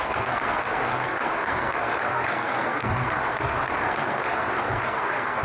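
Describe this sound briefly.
Audience applauding.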